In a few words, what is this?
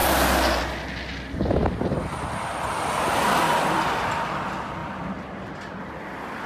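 road traffic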